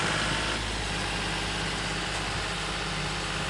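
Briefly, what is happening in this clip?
John Deere 5310 tractor's diesel engine running steadily while the tractor drives a rotary tiller (rotavator) through the field.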